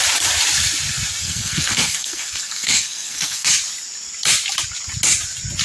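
Machete chopping into wood, about six sharp strikes spaced under a second apart starting about one and a half seconds in, with rustling of dry leaves and brush before them.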